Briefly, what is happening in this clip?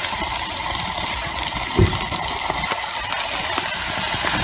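Food sizzling over an open wood campfire, with sliced onions and mushrooms frying in a cast-iron skillet beside burgers in a grill basket.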